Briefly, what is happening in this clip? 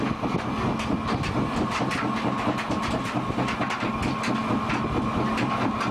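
Bagasse briquette press running, belt-driven, with a steady machine hum under a continuous rapid clatter.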